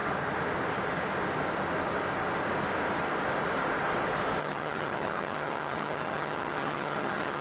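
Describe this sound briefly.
Road and wind noise inside a car driving on a highway, a steady rushing that grows gradually louder as the car picks up speed.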